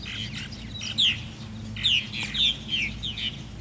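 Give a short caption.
Birds calling without a break: a dense chatter of short, high, downward-sliding calls, many close together, with a faint steady low hum underneath.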